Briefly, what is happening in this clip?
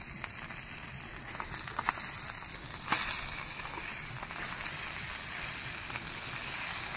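Fish fillets frying in a pan on a portable gas camping stove.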